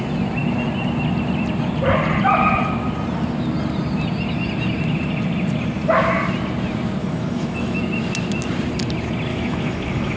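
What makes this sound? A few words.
animal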